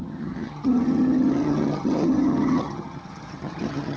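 Enduro dirt bike engine under way, heard from the rider's seat: the throttle opens about a second in, revs hold high, rise and fall through a couple of blips, then back off and run rougher and quieter near the end.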